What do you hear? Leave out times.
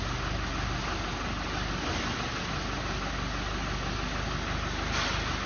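Self-loading concrete mixer's engine running steadily while its hydraulic loading arm is worked.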